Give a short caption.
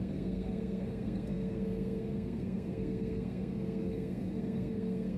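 Steady cabin noise of an Airbus A320-family airliner taxiing, its jet engines at idle. A low steady hum sits under a higher tone that pulses on and off.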